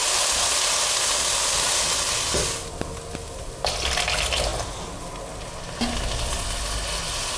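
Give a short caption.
Risotto rice sizzling in a hot non-stick pan.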